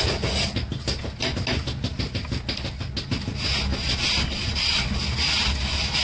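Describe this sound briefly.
Wet clay rubbing under the hands on a spinning potter's wheel.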